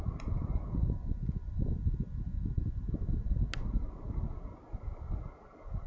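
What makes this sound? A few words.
blowing on tinder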